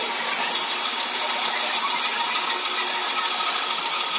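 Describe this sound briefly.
Band saw cutting a curved line through a thick pine block, a steady hiss of the blade in the wood.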